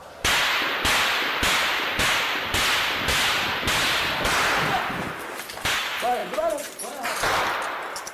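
Gunfire: about a dozen single shots, evenly spaced a little over half a second apart, each trailing a long echo. The firing stops about seven seconds in.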